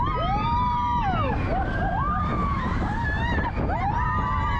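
Steel roller coaster train running along its track with a steady low rumble, while riders let out three long shouts that rise and fall in pitch.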